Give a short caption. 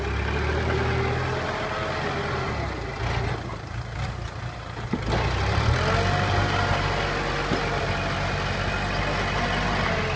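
Kubota M6040SU tractor's diesel engine working under load as the tractor pushes heaped soil with a rear blade.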